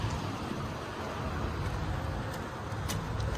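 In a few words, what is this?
car door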